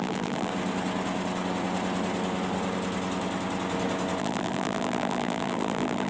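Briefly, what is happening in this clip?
Grass chopper driven by an Ossel GX160 5.5 hp single-cylinder four-stroke petrol engine, running steadily at speed while its blades shred grass.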